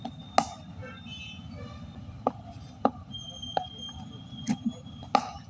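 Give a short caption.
Cricket net practice: about six sharp wooden cracks and knocks of a bat striking the ball.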